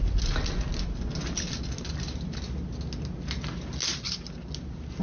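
Metal toy handcuffs clinking on their chain as they are handled, with scattered small metallic clicks and jingles. The loudest is a sharp clack about four seconds in.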